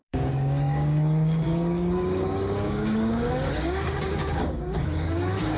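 Engine of a stripped-out car revving hard under acceleration, heard from inside the cabin; it starts abruptly, its pitch climbs steadily for about four seconds, drops at a gear change, then climbs again.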